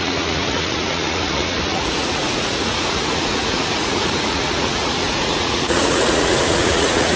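Steady rush of water falling at a small waterfall, stepping up louder about five and a half seconds in.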